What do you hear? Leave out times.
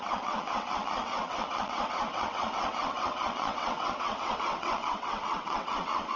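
Farmtrac 360 DTC compact tractor's diesel engine turning over in the cold with an even, rhythmic pulse, struggling to start and blowing white smoke.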